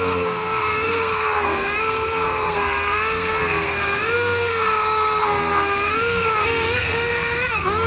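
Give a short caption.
Small hand-held orbital (DA) sander running against the steel of a freshly fitted quarter panel and rocker panel, sanding down the seams. It gives a steady high whine over a hiss, with the pitch dipping briefly a few times.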